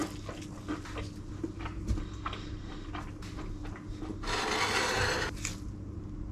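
Knife and fork clicking and scraping against a ceramic plate as an omelette is cut, a sharp click every half second or so, over a steady low hum. About four seconds in comes a second-long rushing noise, the loudest sound here, then one last click as the cutlery is set down on the plate.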